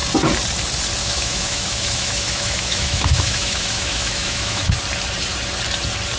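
Steady sizzle of cut corn frying in bacon grease in a skillet, with a few clunks of kitchenware. The loudest is a sharp knock about five seconds in.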